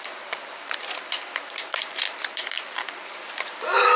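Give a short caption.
Plastic blister packaging being worked open by hand: a run of sharp crinkles and crackles.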